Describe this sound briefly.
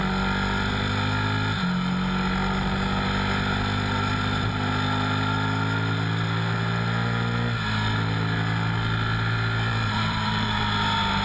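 Buell 1125R's 1125 cc V-twin engine pulling hard.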